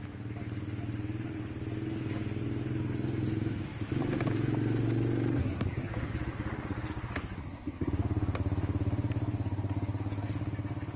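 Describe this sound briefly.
A motor vehicle engine running steadily with a low pulsing hum.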